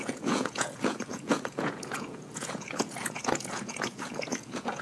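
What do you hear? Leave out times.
Close-miked eating of fried chicken nuggets: constant wet chewing, biting and lip smacking in quick, irregular clicks.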